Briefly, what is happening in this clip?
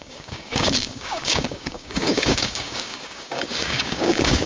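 A person moving around in a pickup truck's bed and climbing out over the tailgate.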